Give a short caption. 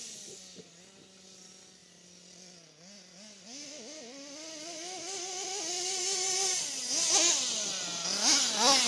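Kyosho RC monster truck's small engine revving up and down over and over as the truck drives.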